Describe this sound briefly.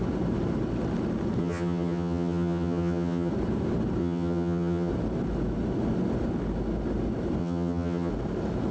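Steady engine and tyre noise of a vehicle driving on a snow-covered road, heard from inside the cabin.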